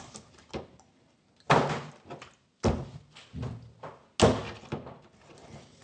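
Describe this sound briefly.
A knife cutting raw chicken legs apart on a plastic cutting board, with many irregular knocks and thunks of the blade hitting the board.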